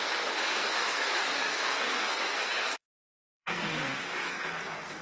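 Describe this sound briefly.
Audience applauding, starting just as the speech ends and slowly dying away.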